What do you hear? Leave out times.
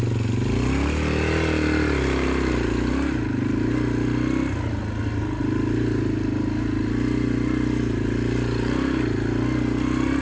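Dirt bike engine running at low, steady trail-riding revs.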